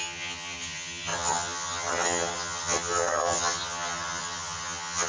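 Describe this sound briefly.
Potato pieces frying in hot oil in a small metal pan, a steady sizzle, while a slotted metal spoon stirs them, scraping and clinking against the pan several times.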